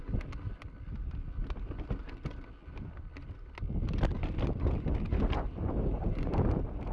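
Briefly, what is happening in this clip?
Mountain bike riding over rough rock and dirt singletrack, heard from a chest-mounted camera. Wind buffets the microphone over the rattle and clatter of the bike and tyres on rock.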